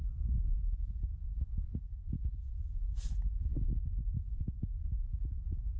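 Low steady rumble of wind on an action camera's microphone, with irregular soft knocks, and a French bulldog's short sniff close to the camera about three seconds in and another near the end.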